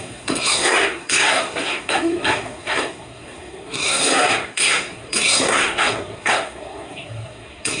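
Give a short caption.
A spatula scraping and stirring thick masala paste around an aluminium kadhai as the onion-and-spice masala fries in oil, in a few runs of rasping strokes with short pauses between.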